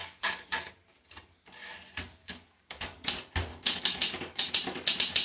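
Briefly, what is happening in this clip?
Olympia SM2 portable manual typewriter.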